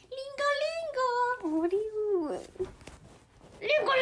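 A woman crying out loud in long, wavering wails whose pitch drops at the end about two and a half seconds in. A brief noisy stretch follows, and another wail starts near the end.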